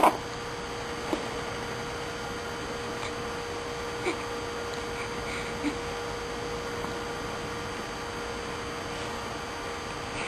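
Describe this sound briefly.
Newborn baby grumbling: brief scattered grunts and fussy little noises.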